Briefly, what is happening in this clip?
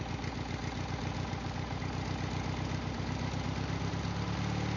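Tractor engine running with a rapid, even chug at idle.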